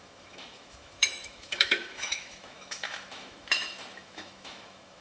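Steel wrench clinking against the front strut-to-steering-knuckle bolts as they are tightened and the wrench comes off: about half a dozen sharp metallic clinks, each with a brief ring.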